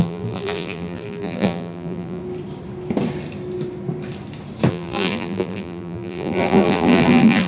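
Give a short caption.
Scissors cutting and tearing the packing tape on a cardboard shipping box, with the cardboard crackling, scraping and rustling in irregular bursts and a few sharp knocks.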